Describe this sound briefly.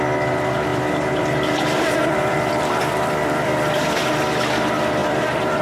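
A steady motor hum, made of many even tones that hold constant pitch, like an engine running without change, over a light outdoor noise.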